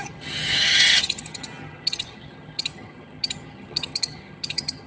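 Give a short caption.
Ginger domestic cat meowing repeatedly, short calls that rise and fall in pitch. Between the meows come short breathy hissing noises and sharp clicks.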